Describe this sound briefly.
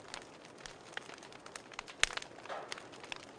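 Crackling fire: irregular sharp pops and crackles over a soft hiss.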